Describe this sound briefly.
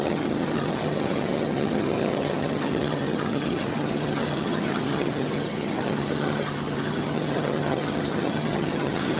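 Freight cars of a long train rolling past close by: the steady rumble of steel wheels on rail, with wheels clacking over rail joints.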